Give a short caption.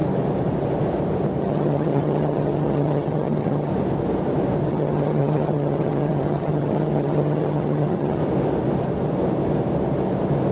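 Steady cabin noise of an airliner in flight: an even rush of engines and airflow with a low hum underneath, unchanging throughout.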